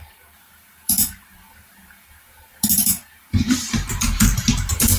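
Computer mouse clicking: a single click about a second in, then two quick clicks about three seconds in, followed by fast typing on a computer keyboard from about three and a half seconds in.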